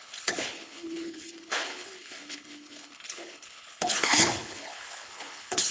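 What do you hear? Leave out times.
Thick menudo stew being stirred in a stainless steel pot, a utensil scraping and knocking against the pot several times at uneven intervals, with the stew bubbling at a simmer underneath.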